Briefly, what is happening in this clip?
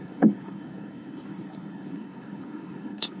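A few separate sharp clicks and taps.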